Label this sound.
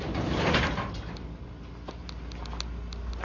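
garage door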